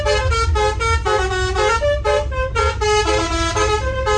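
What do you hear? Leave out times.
Basuri telolet bus horn playing a quick tune of shifting multi-trumpet horn notes over the low running of the bus engine.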